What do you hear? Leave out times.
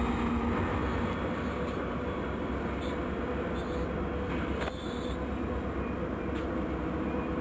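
Union Pacific GE AC44CW diesel-electric locomotives running under load as they move a loaded grain train across a steel bridge: a steady engine drone over the low rumble of the freight cars rolling on the rails.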